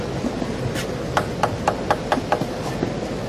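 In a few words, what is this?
table tennis ball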